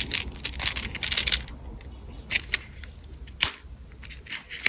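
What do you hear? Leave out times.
Crinkly plastic wrappers on monkey-shaped lollipops rustling and tearing in bursts as they are handled and unwrapped, with a few sharp clicks in between.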